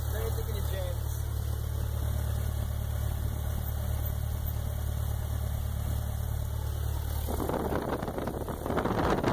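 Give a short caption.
Piston engine of a single-engine high-wing light aircraft running steadily at low power while taxiing, heard inside the cabin as a steady low drone.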